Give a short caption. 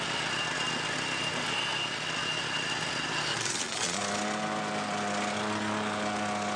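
John Deere JX75 push mower's small engine being pull-started: several short recoil-starter pulls that don't catch.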